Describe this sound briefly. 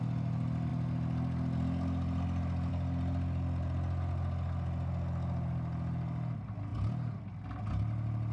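JCB Mini CX compact backhoe loader's diesel engine running steadily as the machine is driven and its loader and backhoe are worked. The engine note dips and shifts a few times, and there are a few short clicks and clanks.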